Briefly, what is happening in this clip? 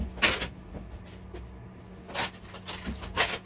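Irregular knocks and clatter of glass jars, plastic parts bins and boxes being set onto plywood shelves, over a faint steady low hum.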